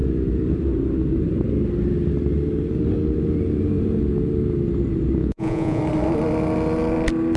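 Motorcycle engine running under way, with a heavy low rumble around its steady note. The sound cuts out abruptly for an instant about five and a half seconds in, then the engine note resumes and rises slightly near the end as the bike picks up speed.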